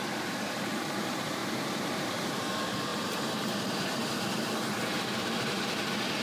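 A steady rushing noise that grows slightly louder and cuts off abruptly near the end.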